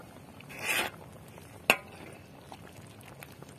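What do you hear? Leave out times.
A metal ladle stirring a simmering potato stew in a large metal pan, with a dozen or so sharp clinks and knocks scattered through.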